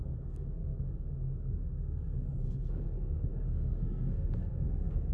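Steady low rumble of a car driving slowly along a paved road: engine and tyre noise.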